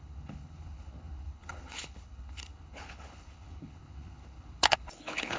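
Soft rustling of cloth gingham placemats being handled over a low steady hum. A little after four and a half seconds in, a foil-lined paper bag is torn open with sharp crinkling, the loudest sound here.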